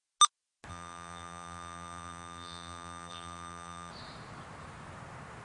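A single short beep from a film countdown leader, in otherwise dead silence. About half a second in, a steady hiss of outdoor ambience begins, with a few faint bird chirps.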